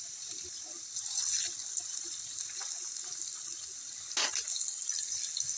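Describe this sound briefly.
Sliced onions dropped into hot oil set off a loud sizzle. Steady frying hiss follows, flaring up several times as more is added and stirred in the pan, with the clicks and scrapes of a metal spatula against the pan.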